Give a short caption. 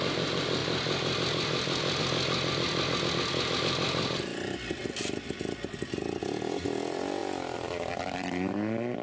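Hercules W2000's 294 cc Sachs Wankel rotary engine running steadily, recorded close up, with a fast even pulse.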